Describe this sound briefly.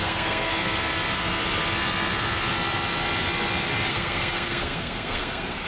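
Lamborghini Huracán Super Trofeo EVO2's V10 engine heard from inside the cockpit, held flat out in fifth gear.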